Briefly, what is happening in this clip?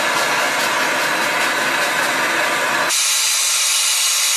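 Handheld gas torch burning with a loud, steady hiss as its flame heats a silver spoon.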